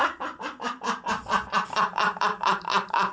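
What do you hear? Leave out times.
A man laughing hard.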